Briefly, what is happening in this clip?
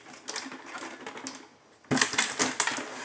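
Cardboard box flaps rustling and scraping, with irregular clicks and knocks of hard plastic toy parts, as a plastic toy train playset is worked out of its box.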